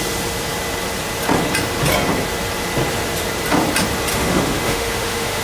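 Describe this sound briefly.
Glass bottle-making machinery running: a dense even hiss with irregular mechanical clanks and a faint steady hum.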